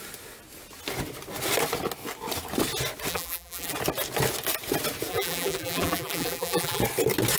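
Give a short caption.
Cardboard shipping box and its packing being handled and opened: irregular rustling, scraping and crinkling with scattered sharp knocks and taps.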